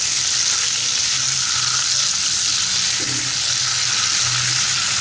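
A sauce of hot oil, chili flakes, chili sauce, soy sauce and vinegar sizzling and bubbling steadily in a non-stick kadai as it is stirred with a silicone spatula.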